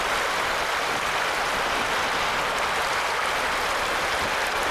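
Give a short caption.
Shallow rocky mountain stream running steadily over stones.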